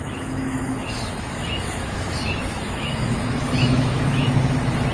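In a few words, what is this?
commuter train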